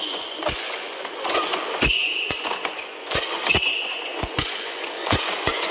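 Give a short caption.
Badminton rally: rackets striking the shuttlecock again and again at an irregular pace, with shoes squeaking briefly on the court, over a steady murmur from the arena crowd.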